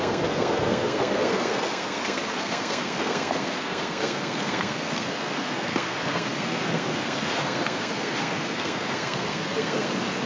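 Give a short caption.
Steady rushing water noise.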